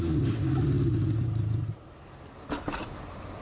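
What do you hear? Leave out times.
1978 Honda CB550's air-cooled inline-four engine running with revs sagging and picking up unevenly.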